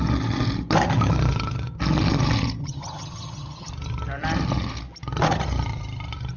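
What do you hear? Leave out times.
A lion roaring, a series of loud deep roars and shorter grunts that grow softer.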